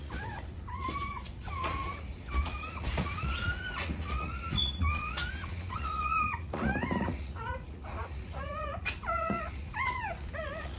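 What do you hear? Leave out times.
Dog whimpering: a long run of short, high whines that rise and fall, over the rustle of a towel being rubbed briskly.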